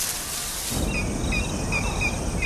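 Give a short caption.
Savanna ambience.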